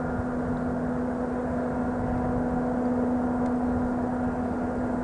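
Diesel locomotive running steadily: a constant-pitched hum over a low rumble, with no change in speed.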